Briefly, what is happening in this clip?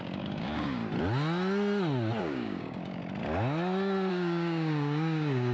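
Stihl MS 362 C two-stroke chainsaw making a felling cut into a tree trunk at full throttle, its engine pitch sagging under load and climbing back again and again.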